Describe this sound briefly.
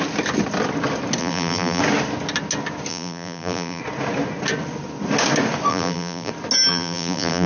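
Light metallic clicks and scraping of a spanner, screwdriver and feeler gauge on the rocker-arm adjusting screws of a stopped engine during a tappet clearance adjustment.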